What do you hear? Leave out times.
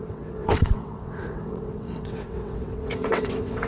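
A few sharp clicks and knocks of wood and metal being handled among split firewood logs.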